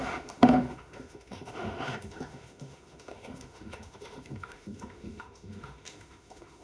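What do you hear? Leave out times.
Two dogs eating wet food from ceramic bowls: lapping, chewing and licking.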